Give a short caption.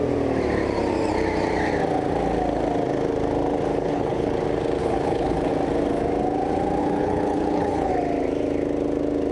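Go-kart's motor running hard from on board, its pitch rising on the straights and dipping into the corners again and again.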